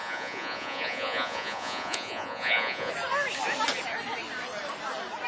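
Several people's voices chatting at a low level in the background, with a couple of faint clicks about two and three and a half seconds in.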